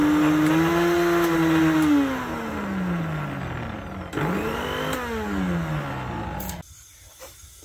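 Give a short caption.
Electric countertop blender run in three pulses, grinding fried onions, tomatoes, green chillies and garlic with water into a thick paste. With each pulse the motor's whine climbs as it spins up and sinks as it winds down.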